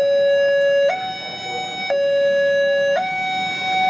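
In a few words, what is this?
level crossing alarm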